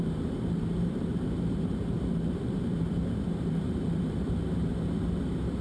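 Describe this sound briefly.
Jet airliner cabin noise on approach: a steady rumble of engines and airflow with a constant low drone, unchanging throughout.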